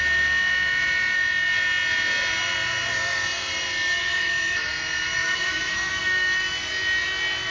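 Micro electric RC helicopter in flight: a steady high-pitched whine from its small motor and spinning rotor, with several overtones, shifting slightly in pitch partway through as it manoeuvres.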